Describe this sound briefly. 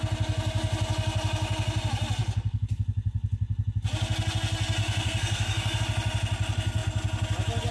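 ATV engine idling with a steady, fast, even thumping.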